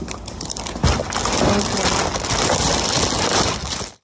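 Plastic takeout bag rustling and crinkling as it is handled close to the phone, with irregular clicks and a sharp knock about a second in.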